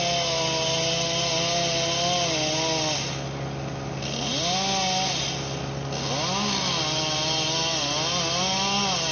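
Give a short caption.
Chainsaw running up in a tree during limb removal, revved and cutting in several bursts.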